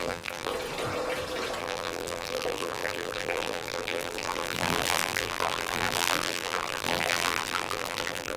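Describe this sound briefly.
Water running steadily from a bathroom tap and splashing in a tiled room.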